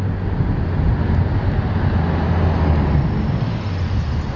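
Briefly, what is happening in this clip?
Lexus RC F's V8, fitted with a valvetronic catback exhaust, accelerating hard.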